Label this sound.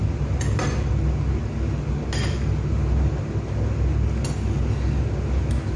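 cutlery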